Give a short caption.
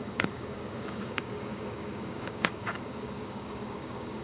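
Handling noise from the plastic headphones being turned and held: about eight short sharp clicks and taps, unevenly spaced, over a steady low hum and hiss.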